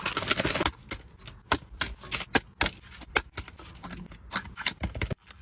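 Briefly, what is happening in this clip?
Paper fried-chicken bucket and takeaway packaging being handled, crinkling and rustling in quick irregular clicks and scrapes.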